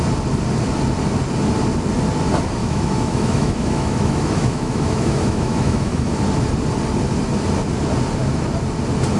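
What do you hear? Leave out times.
Steady cabin rumble of an Airbus A350-900 taxiing after landing, its Rolls-Royce Trent XWB engines at low power and the gear rolling on the taxiway.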